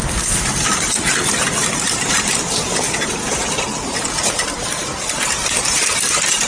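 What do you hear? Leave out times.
A small battery-powered RC truck's electric motor whirring as it drives over gravel and stones, with many small clicks and knocks from the tyres and chassis on the rocks.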